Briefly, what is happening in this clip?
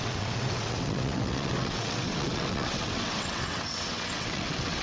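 Fire truck responding through traffic.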